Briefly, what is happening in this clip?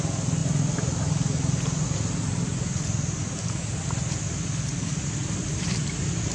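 Steady outdoor background noise.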